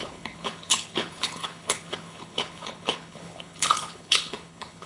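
A person chewing a mouthful of crispy battered fried chicken: irregular crunches about every half second.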